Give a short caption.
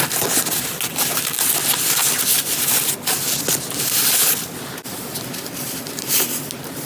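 Packaging torn open and unwrapped by hand.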